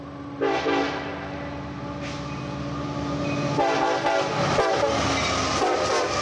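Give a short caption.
Union Pacific diesel locomotives running light and drawing away, their engines rumbling.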